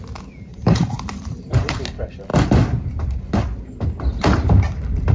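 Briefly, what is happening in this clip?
A horse's hooves striking a trailer's ramp and floor as it walks into a horse trailer.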